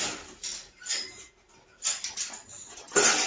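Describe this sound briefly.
A young German Shepherd guarding a handbag from a reaching hand, making a run of short, irregular huffing and snapping sounds, with light clinks of the bag's metal hardware.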